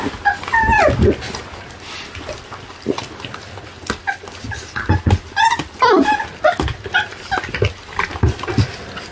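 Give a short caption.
Newborn-litter puppies, about 26 days old, whining in many short, high, wavering cries as they tug and tear at raw meat, with clicks and small knocks of chewing.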